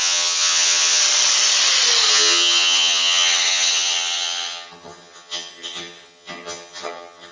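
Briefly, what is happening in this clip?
Angle grinder grinding a metal part clamped in a vise.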